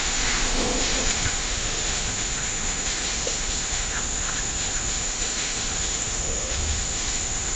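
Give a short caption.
Steady buzzing of a forest insect chorus, picked up by a trail camera's microphone. Over it come a few short low calls and scattered clicks and soft thumps.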